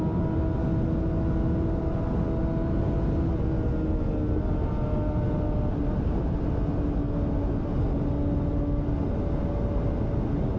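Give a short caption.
Yamaha sport motorcycle engine pulling hard at highway speed, over a steady rush of wind.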